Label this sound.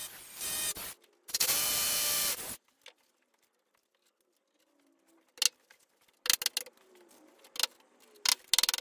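drill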